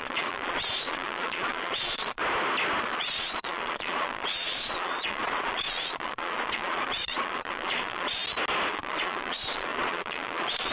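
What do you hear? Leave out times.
Steady rushing noise on an outdoor nest-cam microphone, broken by frequent short clicks, with brief high bird chirps now and then.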